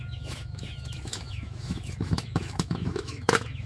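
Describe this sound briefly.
Chickens calling continuously, a dense stream of short high peeping calls that fall in pitch, with scattered sharp knocks and clicks.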